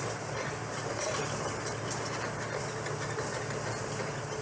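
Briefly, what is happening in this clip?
Diesel engine of a Laurini Muletrax 2500 crawler carrier idling steadily.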